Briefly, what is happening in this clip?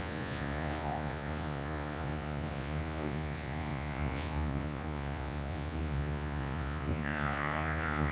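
A boat's engine running steadily, a low even hum under wind and sea noise.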